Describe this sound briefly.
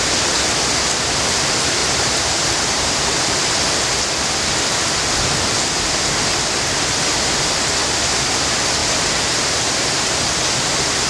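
Heavy rain falling steadily at night: a loud, even downpour hiss with no breaks.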